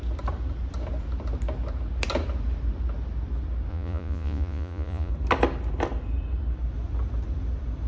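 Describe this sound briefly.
Electrical tape being pulled off its roll and wound around wire connections.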